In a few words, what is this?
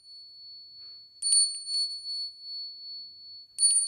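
bell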